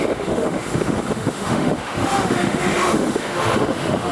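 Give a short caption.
Steady roar of a glassblowing studio's gas-fired furnace and glory-hole burners with their blowers, a continuous rumbling hiss with a faint hum.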